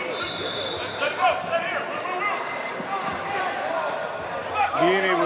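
Several voices talking over one another on a football field, with a few scattered thumps. A louder voice comes in near the end.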